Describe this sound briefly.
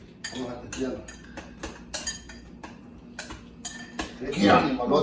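A metal spoon clinking and scraping against a ceramic bowl as clam meat is stirred in sauce, in many small irregular clicks.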